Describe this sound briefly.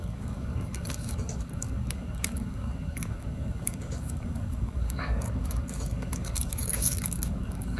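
Scissors snipping through a stack of folded aluminium foil: faint, irregular crisp snips and foil crinkles.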